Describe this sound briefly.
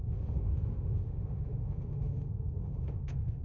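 Road noise heard inside a moving car's cabin: a steady low rumble of tyres on a rough dirt road and the engine, with scattered small rattles.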